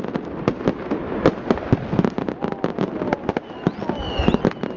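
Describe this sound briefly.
Fireworks display: a dense, unbroken barrage of firework bangs and crackles, with short high whistling tones here and there.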